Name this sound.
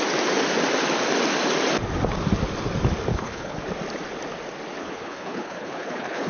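river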